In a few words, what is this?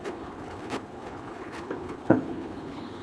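control box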